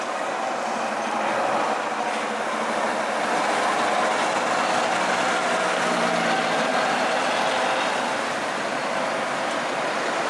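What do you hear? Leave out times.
A bus engine running as the bus turns through a roundabout and pulls away.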